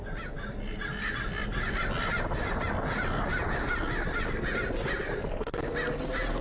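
Crows cawing over and over over a steady background hiss, with a low tone rising slowly through the second half.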